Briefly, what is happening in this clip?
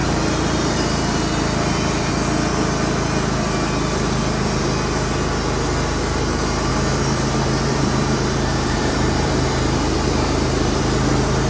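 Wood-Mizer LT35 hydraulic band sawmill running steadily, its engine and band blade sawing through a Douglas fir log.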